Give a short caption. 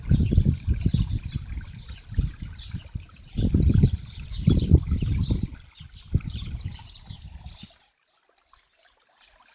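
Shallow stream water trickling over rocks.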